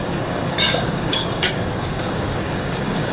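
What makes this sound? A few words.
ladle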